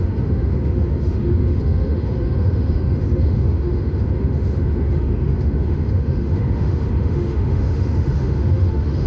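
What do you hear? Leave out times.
Car driving at steady speed on an open road, heard from inside the cabin: an even, low road and engine rumble that does not change.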